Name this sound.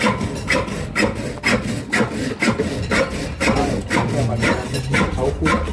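scraping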